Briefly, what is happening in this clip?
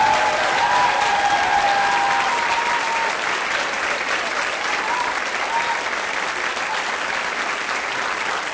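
An audience applauding at length.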